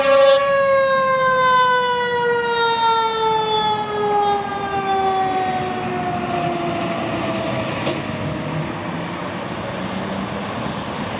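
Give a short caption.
Fire truck siren wailing.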